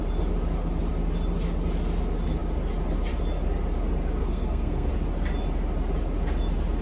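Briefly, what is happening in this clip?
Steady low rumble of engine and road noise inside a moving Pace 2013 Eldorado National Axess transit bus, with scattered short rattles.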